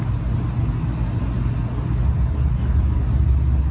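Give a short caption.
A steady low rumble throughout.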